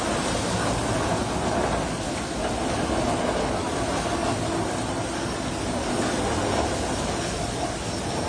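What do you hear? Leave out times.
Tunnel boring machine running at breakthrough: a steady, loud rumble of heavy machinery that holds constant throughout.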